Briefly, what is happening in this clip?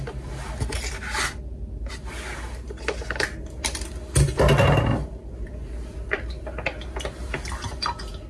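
Household objects being handled on a hard surface.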